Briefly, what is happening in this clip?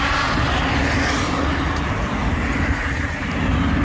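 Road traffic: a truck passes close by.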